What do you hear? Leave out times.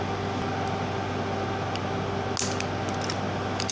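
A small flat-blade tool prying open the metal shell of a CFast memory card: a few sharp clicks and snaps.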